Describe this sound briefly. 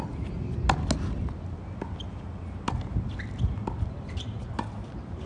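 Tennis balls being struck with rackets and bouncing on a hard court during a rally: a string of sharp pops at uneven intervals.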